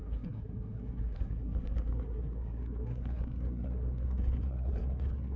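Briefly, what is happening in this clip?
BMW R1250RS's boxer-twin engine running on the road, picked up by a recorder inside the rear seat bag.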